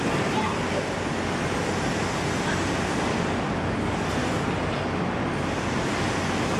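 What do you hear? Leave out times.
An SMRT MRT train approaching and drawing into an elevated station, heard as a steady rushing rumble.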